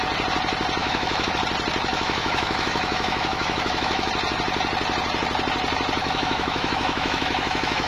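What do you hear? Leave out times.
Single-cylinder stationary diesel engine running steadily, driving a homemade circular sawmill, with a steady ring from the spinning saw over the engine's rapid chugging.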